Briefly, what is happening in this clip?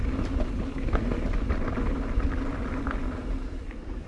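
Mountain bike rolling fast down a dirt singletrack: tyre rumble, rattling of the bike over roots and rocks, and wind rushing over the helmet or handlebar microphone, which grows louder as the bike picks up speed.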